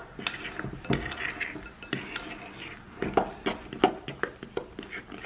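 Metal fork stirring wet cake batter in a glass mixing bowl, with irregular clinks and scrapes as the fork hits and drags along the glass.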